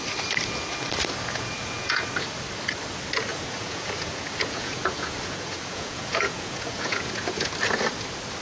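Irregular clicks and light knocks of small tools and cables being handled and put away, roughly one every second, the sharpest about a half and one and a half seconds in.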